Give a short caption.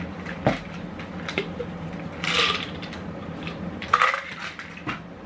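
Plastic cup and protein-powder tub handled on a kitchen table while making a protein shake: scattered clicks and knocks.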